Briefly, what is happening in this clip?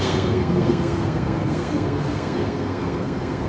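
London Underground tube train running.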